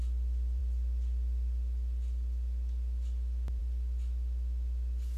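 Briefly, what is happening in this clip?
Steady low electrical hum with a few faint higher steady tones over it, and a few faint clicks.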